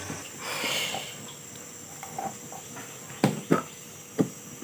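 A brief soft sizzle from a lidded frying pan about a second in, then a few light knocks of ceramic plates and bowls being handled on a table, spaced apart in the second half.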